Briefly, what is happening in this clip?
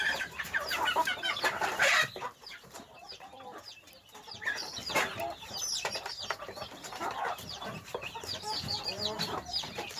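Several domestic hens clucking and calling continuously, with a few sharp, louder knocks mixed in.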